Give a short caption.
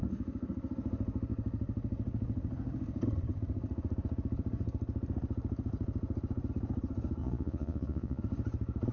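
Dirt bike engine running while ridden along a trail, the revs rising and falling several times with the throttle.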